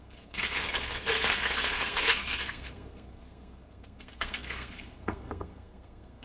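Crushed roasted almonds being pressed onto the side of a cake, crumbs scattering onto parchment paper in a dense rustle for about two seconds, then a few shorter rustles.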